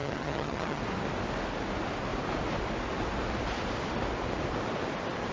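Steady road and tyre noise of a moving car, heard from inside its cabin: an even rushing hiss that holds at one level, with no impact or horn.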